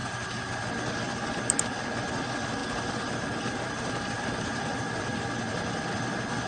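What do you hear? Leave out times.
Desktop computer running with a steady hum and a high whine.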